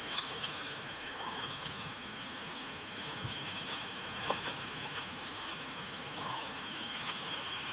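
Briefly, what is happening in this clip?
Steady high-pitched hiss, with a few faint short chirps now and then.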